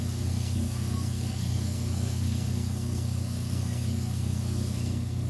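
Kitchen tap running in a steady spray, as for washing hands, over a steady low hum.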